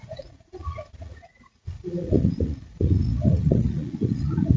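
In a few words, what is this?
horse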